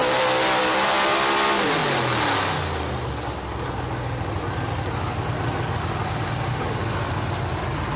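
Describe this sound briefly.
Pulling-truck engine at high revs under load.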